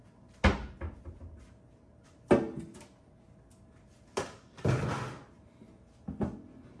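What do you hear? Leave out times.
Kitchen handling sounds.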